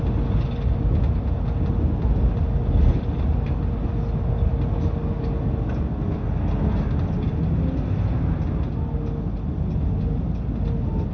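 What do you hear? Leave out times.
Kanachu route bus driving along, heard from inside the cabin: a steady engine and road rumble with faint rattles.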